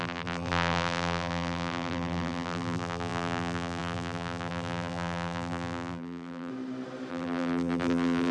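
Long-tail boat engines running at full speed, with a hiss of water spray loudest in the first second or so. The engine note steps to a new pitch about three seconds in and again about six seconds in.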